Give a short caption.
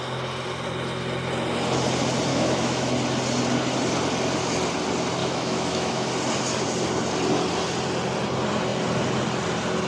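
Rush of strong, blower-driven wind at about 30 m/s over a trekking pole tent, with a steady low motor hum underneath and the nylon flysheet flapping and snapping.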